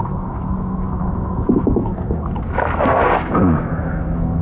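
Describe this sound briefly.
Hooked snook thrashing and splashing at the water's surface beside the boat while it is grabbed by hand, in several separate bursts of splashing over a steady low hum.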